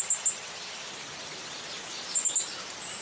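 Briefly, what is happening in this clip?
Northern cardinal fledgling calling.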